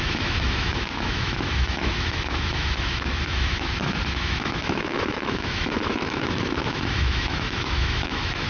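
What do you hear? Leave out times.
Fireworks display going off: many sharp pops and crackles in rapid succession, with no pause.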